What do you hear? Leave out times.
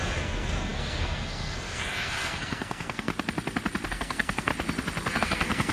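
Aircraft noise heard from on board.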